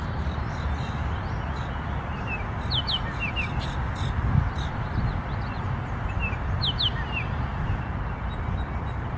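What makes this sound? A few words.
bird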